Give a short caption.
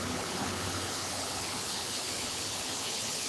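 Steam hissing steadily from a standing JNR Class C11 tank locomotive (C11 207), with a low steady hum underneath.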